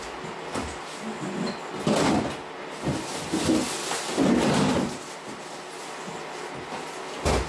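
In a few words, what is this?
cupboard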